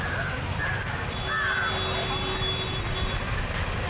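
Outdoor ambience: a few short bird calls, the loudest about one and a half seconds in, over a low steady rumble, with a faint steady tone from about one to three seconds in.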